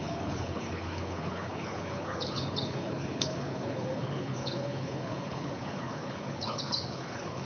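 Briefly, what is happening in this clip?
Small birds chirping outdoors.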